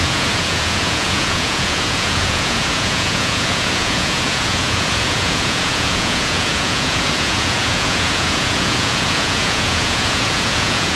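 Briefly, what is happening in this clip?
Water of Ravana Falls pouring down the rock, a loud, steady rushing hiss.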